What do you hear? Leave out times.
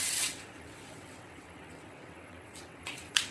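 A deck of tarot cards being shuffled by hand.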